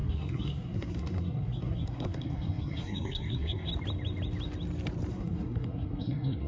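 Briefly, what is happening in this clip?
A bird calling in several runs of quick, repeated high chirps.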